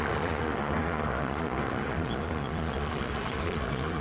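Steady low rumble of outdoor background noise, with a few faint high chirps about halfway through.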